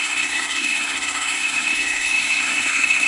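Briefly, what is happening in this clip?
Cordless 18 V electro-hydraulic crimping tool running its motor-driven pump to close the crimping die on a cable lug: a steady high-pitched whine over a low hum.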